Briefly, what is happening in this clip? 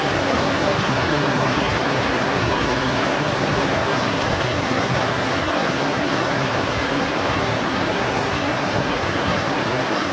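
Heavy thunderstorm downpour falling steadily, a constant even hiss of rain with no thunder claps.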